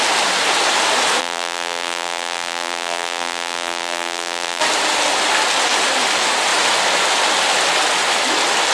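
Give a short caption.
Heavy rain coming down steadily on a porch roof and the yard around it, an even hiss that holds at the same level throughout.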